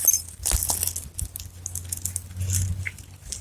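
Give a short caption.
Dry pine needles and twigs crackling and rustling in short, scattered crackles, with a few sharper snaps, as a morel mushroom is picked out of the forest litter by hand.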